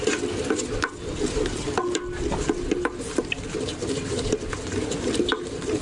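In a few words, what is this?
stirring pot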